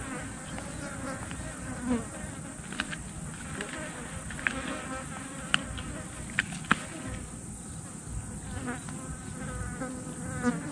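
Flies buzzing around a dead fish, the buzz wavering in pitch as they come and go, over a steady high hiss. A few sharp clicks stand out in the middle, as the vultures peck and tear at the fish.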